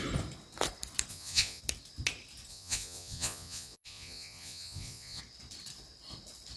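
A horse's hoofbeats on soft arena dirt, faint and distant, heard as irregular sharp clicks a few times a second.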